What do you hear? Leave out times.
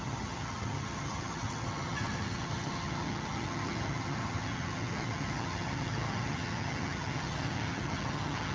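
Diesel locomotive hauling passenger coaches.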